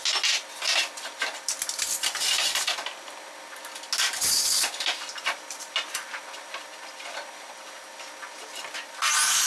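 Knocks and clatter of a pine board being handled and set against a Craftsman 12-inch miter saw's fence. Near the end the saw's motor starts with a loud, quickly rising whine.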